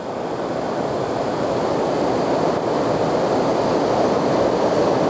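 Waterfall and river water rushing in a steady, loud roar.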